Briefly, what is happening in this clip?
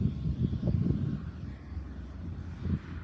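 Agusta A109 helicopter running on the ground after landing: steady turbine and rotor noise with a very high whine slowly falling in pitch.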